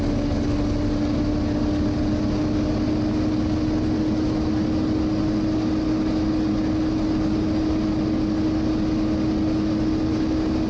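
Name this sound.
cooling fan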